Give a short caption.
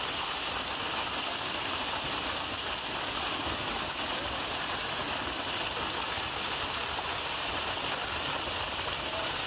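Waterfall pouring down a rock face and splashing into a pool: a loud, steady rush of falling water.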